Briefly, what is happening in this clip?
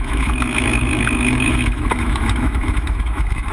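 Mountain bike riding along a dirt singletrack: a steady, loud rumble of wind on the action camera's microphone and tyres on dirt, with scattered clicks and rattles from the bike over bumps.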